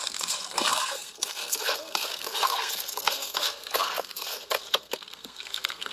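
A metal spoon stirring dried corn kernels in a steel pot, the kernels rattling and clinking against the metal in quick irregular clicks.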